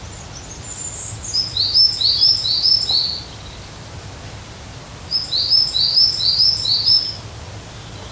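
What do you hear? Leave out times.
A small songbird singing.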